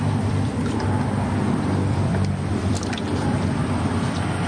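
A steady low engine hum, with wet squelching and light splashing as slippery eels are handled over a basin of water.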